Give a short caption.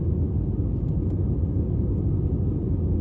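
Steady cabin rumble of an Airbus A320-family jet airliner, engine and airflow noise heard from a seat over the wing during the climb after takeoff.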